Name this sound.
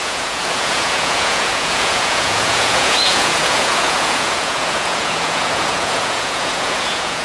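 ambient noise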